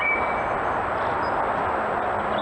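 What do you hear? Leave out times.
Songbirds singing in short, varied chirping phrases over a steady hiss.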